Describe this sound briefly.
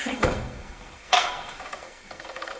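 Steel bracket stock being set and clamped in a hand-operated box and pan brake: metal scraping and rattling with three sharp clunks spread through.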